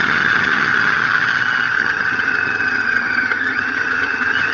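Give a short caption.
Motorcycle engine running while riding, its pitch rising and falling repeatedly with the throttle, under a steady rush of wind noise.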